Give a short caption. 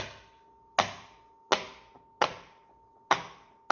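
Pop-it fidget toy's bubbles pressed through one at a time on its loud side.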